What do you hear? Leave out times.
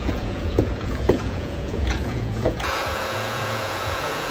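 A few light taps over a low rumble.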